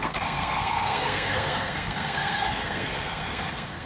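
Steady rubbing hiss of the wooden wing leading edge being worked by hand along its length, lasting about three seconds, after a single click just after the start.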